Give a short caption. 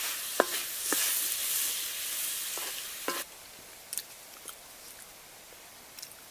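Potatoes and coconut frying in a wok, sizzling while being stirred, with sharp clicks of the stirring utensil striking the pan.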